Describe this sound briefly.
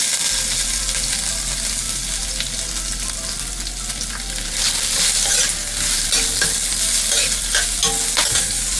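Aromatic leaves and roots sizzling in hot oil in a stainless steel wok, with a metal ladle scraping and clinking against the pan as they are stirred.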